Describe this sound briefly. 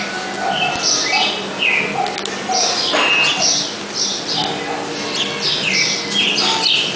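Birds chirping busily in a rapid run of short, high calls.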